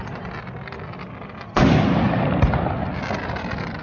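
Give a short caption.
Aerial firework shells bursting.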